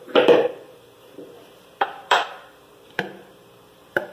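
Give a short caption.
Intermittent knocks and plastic-bag rustling as sweet cassava starch is tipped from its bag into a glass and the glass is set down on a stone countertop.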